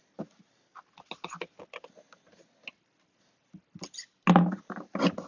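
Twisted paper fibre rush cord scraping and rustling as it is pulled by hand through the tightly woven seat and drawn taut: a run of short, irregular scratchy rustles, loudest about four and a half seconds in.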